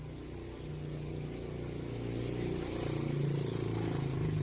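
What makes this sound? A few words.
vehicle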